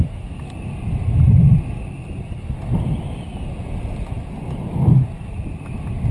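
Wind buffeting the microphone of a high-altitude balloon payload's camera as the payload falls after the balloon's burst: a low rumble that swells in irregular gusts every second or two.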